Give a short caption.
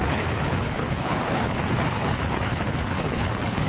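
Wind noise on the onboard camera microphone of a Sky Surfer RC glider in a gliding descent: a loud, even, rumbling rush of airflow that swells a little now and then, with no steady motor tone.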